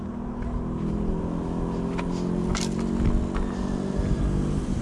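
An engine drones steadily at a constant pitch, with a few sharp clicks and knocks over it near the middle.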